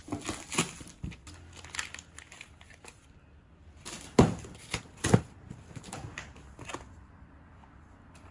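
Cardboard delivery box being unpacked: plastic-wrapped food packs crinkling and rustling as they are handled, with a string of sharp handling noises, the loudest two about four and a half and five and a half seconds in.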